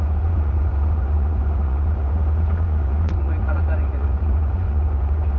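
Outboard motor of a small boat running at steady cruising speed, a low steady drone. A short rising chirp sounds just before the end.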